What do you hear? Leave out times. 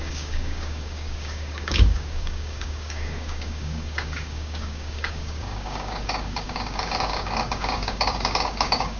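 Scattered light clicks and knocks from setting up a workpiece in a lathe's four-jaw chuck and centring it with a dial test indicator.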